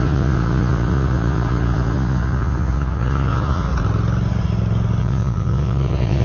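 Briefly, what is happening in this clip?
A small vehicle's engine running steadily as it drives over rough ground.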